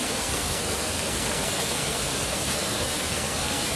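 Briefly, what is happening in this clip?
Stream water rushing down a rocky cascade and over a small weir into a pool: a steady, even rush of white water.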